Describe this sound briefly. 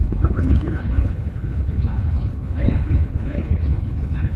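Distant shouts of footballers across the pitch, with a few sharp thuds of the ball being kicked, over a steady low rumble.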